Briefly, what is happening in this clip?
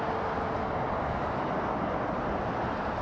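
Road traffic passing: heavy lorries and cars going by with steady tyre noise and diesel engine sound, swelling several times as vehicles pass close.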